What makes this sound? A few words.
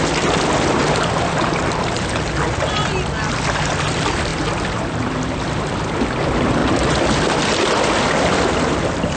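wind and waves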